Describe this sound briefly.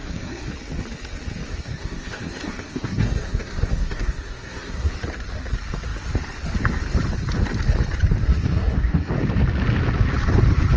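Mountain bike rolling fast down a rooty dirt trail: tyres rumbling and the bike rattling and knocking over roots, with wind buffeting the camera microphone.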